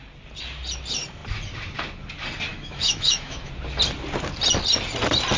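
Birds calling: short high-pitched calls in small clusters, a few every second or two, over a faint low rumble.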